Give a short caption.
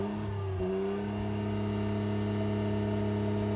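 Toyota GR Yaris's 1.6-litre turbocharged three-cylinder engine through a TOM'S stainless steel barrel aftermarket exhaust. It idles.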